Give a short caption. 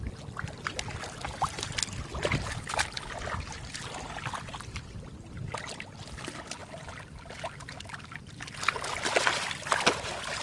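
Hands splashing and sloshing through shallow muddy water and squelching into soft wet mud as someone gropes for fish by hand.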